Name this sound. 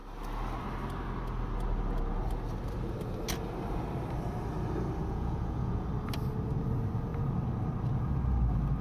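car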